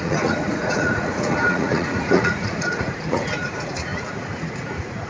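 Blackpool Boat tram no. 600, an open-topped English Electric street tram, running past on its rails: a steady rumble of wheels on track with several short knocks as the wheels cross rail joints and points, and a thin high squeal coming and going.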